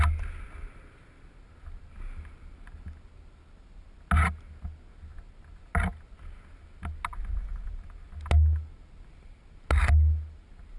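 Irregular sharp knocks and clicks, about seven, several with a low thud, from a climber's hands and shoes striking the holds and wall. They are picked up close by a helmet-mounted camera. The loudest pair of knocks comes near the end.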